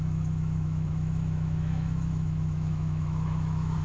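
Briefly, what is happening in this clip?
Car engine idling steadily, heard from inside the cabin as an even low hum, with a few faint ticks.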